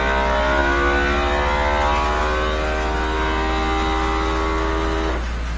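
FoodSaver vacuum sealer's pump running with a steady whine whose pitch shifts as it draws the air out of the bag, then cutting off suddenly about five seconds in, over a constant low hum.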